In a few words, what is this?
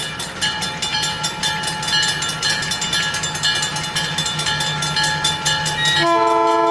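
train horn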